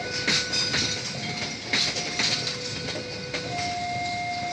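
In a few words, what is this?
train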